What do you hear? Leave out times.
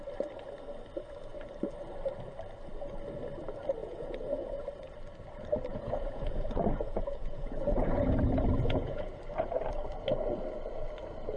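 Underwater sound.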